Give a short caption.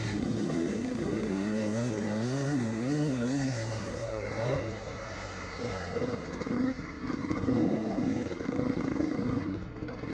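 Honda CR two-stroke motocross bike engine revving, its pitch rising and falling again and again.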